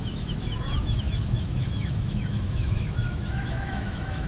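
Birds chirping outdoors: many quick falling chirps and a high call repeated about five times a second, with a long faint call from a chicken in the second half, over a low steady outdoor rumble.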